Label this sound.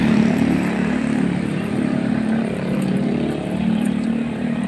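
engine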